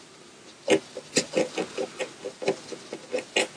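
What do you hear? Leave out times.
Watercolour brush tapping and dabbing on paper in a run of small irregular ticks.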